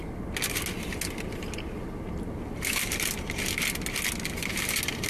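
Crinkling and crackling of Taco Bell food packaging being handled, in irregular clusters of sharp crackles about half a second in and again from halfway on, over a steady low rumble.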